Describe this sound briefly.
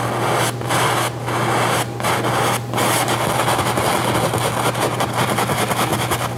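Paintbrush bristles scrubbing and swirling oil paint into a canvas: a soft, uneven scratchy rubbing with a few light ticks, over a steady low hum.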